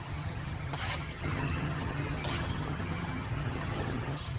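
A few sharp knocks on the asphalt court, the loudest about two seconds in, over a steady low rumble.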